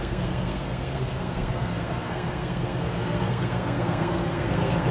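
A motor vehicle's engine running close by on the street, a steady low hum that grows a little louder near the end.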